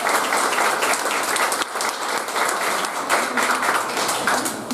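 Small crowd applauding, many hands clapping together, thinning out near the end.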